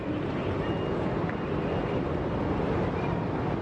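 Steady din of vehicle engines running inside a covered bus terminus, a dense even rumble and hiss with no single event standing out.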